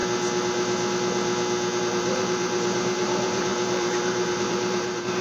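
Steady electrical hum: one strong unchanging drone with fainter tones above it, over a faint hiss.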